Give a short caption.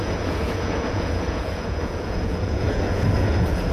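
ED4M electric suburban train in motion, heard from inside the carriage: steady running noise of wheels on rail and the train's running gear, growing gradually louder.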